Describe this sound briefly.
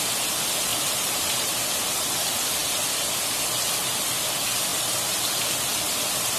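Heavy rain pouring down steadily as a dense hiss, splashing on a flooded paved courtyard.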